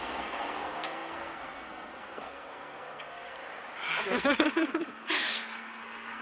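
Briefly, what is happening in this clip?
Road traffic at night.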